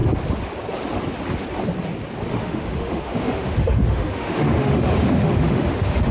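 Wind buffeting the microphone over choppy lake water, with small waves lapping and splashing. The wind rumble grows stronger a little past halfway through.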